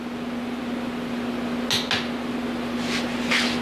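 Click-type torque wrench being handled on an engine's crankshaft nut after clicking out: two sharp metallic clicks about two seconds in, then two softer rasping sounds near the end, over a steady hum.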